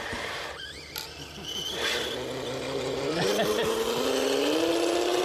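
Small electric motor of a radio-controlled 4x4 car whining, its pitch climbing slowly and steadily as it spins up, getting louder from about halfway through.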